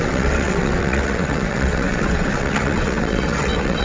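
Diesel engine of a lowered light truck running at low speed as the truck creeps forward, a steady low rumble.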